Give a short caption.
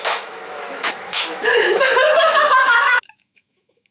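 People laughing: first a run of short, choppy bursts of laughter.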